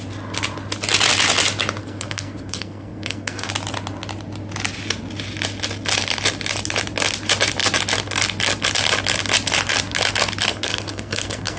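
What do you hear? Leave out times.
Small plastic seasoning packets of a cup ramen crinkling as they are torn open and shaken out over the noodles.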